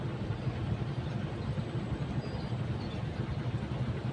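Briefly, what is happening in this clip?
Steady engine hum and road noise from riding a motorcycle through slow city traffic.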